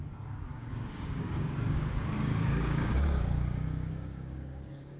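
A motor tricycle (motorcycle with sidecar) passes close by with its engine running. It grows louder to a peak about halfway through, then fades as it moves off.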